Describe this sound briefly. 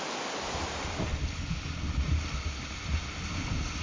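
Whitewater rapids rushing with an even hiss.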